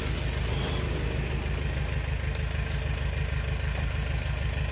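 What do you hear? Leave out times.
Heavy construction vehicle's diesel engine running under steady revs.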